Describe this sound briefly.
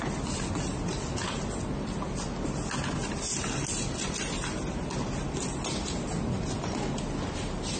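Irregular clicks and taps, about a dozen, as of equipment being handled and buttons pressed, over a steady low hum.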